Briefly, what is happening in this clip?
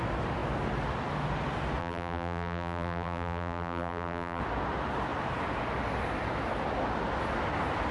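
Steady city street traffic noise from a multi-lane avenue, with the low engine hum of passing vehicles rising and falling.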